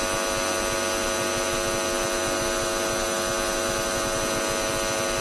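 Steady electrical mains hum with many evenly spaced overtones, unchanging throughout.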